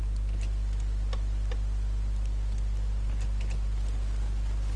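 Irregular light clicks from a computer mouse and keyboard, about a dozen scattered through, over a steady low electrical hum.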